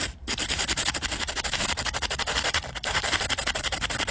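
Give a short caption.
Sandpaper rubbed by hand over the rusty metal blade of an old spoon knife. It starts as short separate strokes and eases into a quieter lull.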